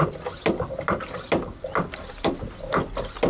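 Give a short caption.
Camp cooking utensils.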